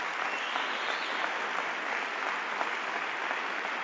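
Applause from a crowd: many hands clapping at once, steady and dense.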